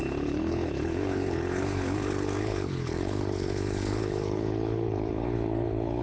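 Kawasaki KLX 110 pit bike's small four-stroke single-cylinder engine running under load on a trail ride, its pitch rising and falling with the throttle, with a brief dip about three seconds in.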